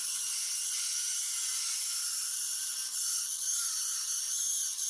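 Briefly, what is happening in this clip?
Handheld rotary grinder with a 1/8 inch double-cut burr cutting the sheet-steel tin of a chainsaw muffler: a loud, high-pitched grinding over a steady motor whine.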